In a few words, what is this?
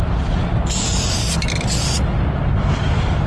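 spray paint can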